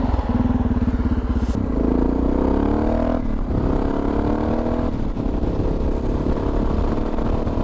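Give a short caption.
Suzuki DR650's single-cylinder four-stroke engine running as the bike is ridden.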